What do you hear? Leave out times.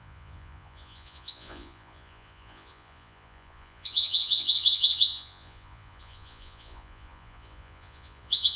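European goldfinch singing: a few short high calls.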